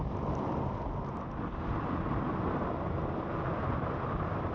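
Small open boat running at speed through rough water: wind rushing over the microphone on top of the steady drone of its outboard motor.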